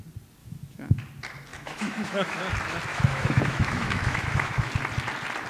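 An audience applauding, starting about one and a half seconds in and building, with some laughter mixed in.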